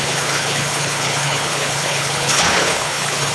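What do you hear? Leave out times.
Ford inline-six engine with an Autolite 1100 one-barrel carburetor running at a steady fast idle just after a cold start.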